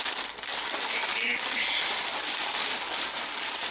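Plastic mailing bag crinkling and rustling as it is opened and handled.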